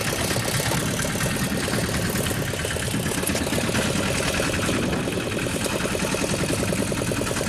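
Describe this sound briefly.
Fishing boat's engine running steadily with an even, rapid chug.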